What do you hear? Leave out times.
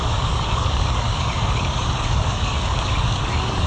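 Steady low outdoor rumble with faint, scattered bird calls over it.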